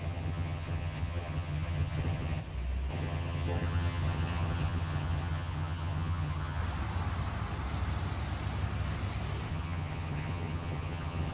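Street ambience of steady traffic rumble from cars passing on nearby roads. A louder low rumble swells about two and a half seconds in and cuts off abruptly just after four.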